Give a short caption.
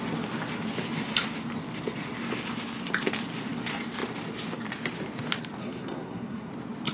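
Close-miked chewing of seafood-boil food: soft wet mouth sounds with scattered small clicks.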